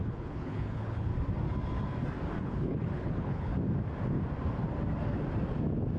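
Steady city street traffic noise, with wind rumbling on the microphone.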